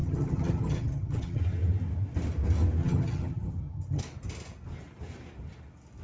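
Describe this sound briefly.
71-623-04 tram running along the rails, heard from inside.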